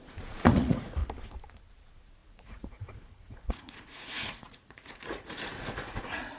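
Paper rustling and crinkling in short spells, with a few light taps and clicks, as a yellow paper talisman is handled: once about four seconds in and again near the end.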